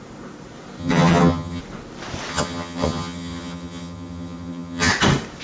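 Household knocks: a loud bang about half a second in, a few light clicks, then a quick double knock near the end, like a drawer or cupboard being shut.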